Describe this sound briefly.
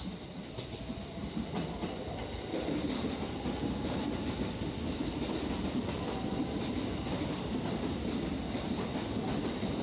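JR West electric commuter train running into a station platform.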